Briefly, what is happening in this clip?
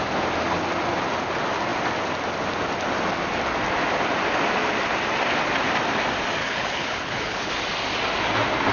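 Heavy downpour of thunderstorm rain pelting a flooded street, a steady dense hiss.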